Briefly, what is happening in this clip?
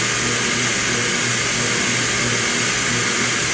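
CNC milling machine spindle running an end mill through a metal block in a roughing cut.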